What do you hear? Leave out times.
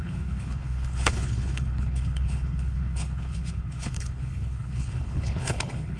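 Donkey hoof horn being pared with a wide, flat hoof-trimming blade pressed down against a wooden block: irregularly spaced, sharp, crisp cuts, a few louder than the rest, over a steady low rumble.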